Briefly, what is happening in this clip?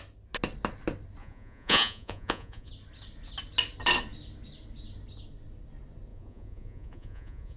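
Hard shell of a wood apple (bel fruit) being knocked with a utensil handle to crack it open.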